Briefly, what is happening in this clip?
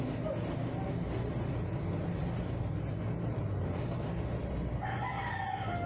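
Steady loud machine hum and whir, with low droning tones.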